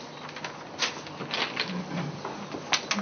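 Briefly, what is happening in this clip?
Sheets of paper rustling and crackling as they are handled and passed out, in a handful of short, separate crackles.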